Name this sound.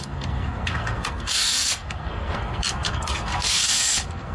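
drill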